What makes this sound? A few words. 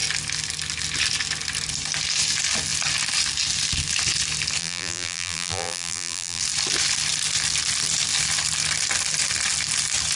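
frying food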